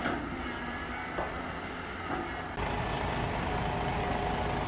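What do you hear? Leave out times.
Diesel engine of a large Volvo crawler excavator running under load as it digs, with a few scrapes and knocks from the bucket against dirt and rock.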